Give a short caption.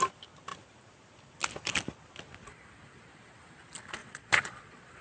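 Handling noise.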